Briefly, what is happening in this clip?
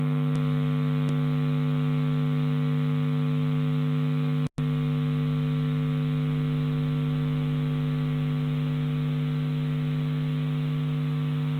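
Steady electrical mains hum picked up by the nest-box camera's audio, a low buzzing drone with several overtones, cutting out for an instant several times. No sound from the barn owl stands out.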